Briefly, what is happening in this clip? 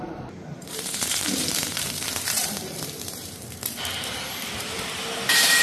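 Oil and food sizzling on a hot ridged grill pan.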